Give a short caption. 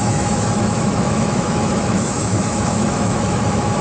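Full-servo automatic screen printing machine running: a steady mechanical hum and hiss with a constant high whine.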